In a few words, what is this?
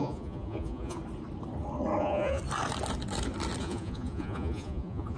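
dog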